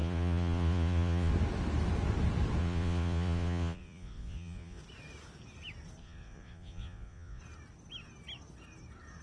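A loud, steady rushing noise that cuts off abruptly about three and a half seconds in. After it, ducklings peep softly: scattered short, high cheeps that rise and fall in pitch.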